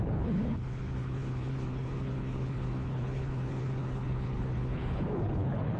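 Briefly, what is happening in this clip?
CFMoto Papio's small single-cylinder engine running under way.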